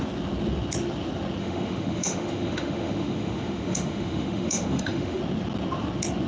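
About six faint, sharp clicks of a computer mouse at irregular intervals, over a low steady background hiss.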